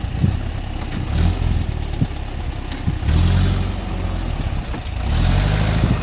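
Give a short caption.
Pinzgauer off-road truck's engine working hard up a steep hill, with a high whine that falls in pitch as the engine note drops, loudest as the truck draws near.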